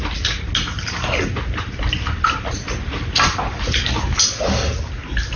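Close-miked eating sounds: wet chewing and slurping of rice and chicken, with scattered sharp clicks of spoons and chopsticks against bowls.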